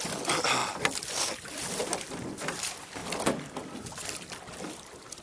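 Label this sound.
boat water splashing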